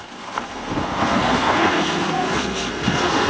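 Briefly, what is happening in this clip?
Diesel engine of a Toyota Hilux pickup working at low speed as the truck crawls over rough rocky ground, with many short crunches and knocks.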